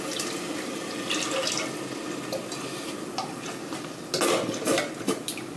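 Thick tomato purée poured from a carton into a stainless steel saucepan: a faint steady pour, then a cluster of sharp wet plops and knocks a little over four seconds in.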